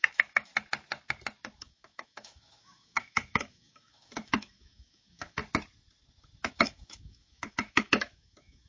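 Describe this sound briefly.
Wood-carving chisel struck with quick, light mallet taps as it cuts into the wood.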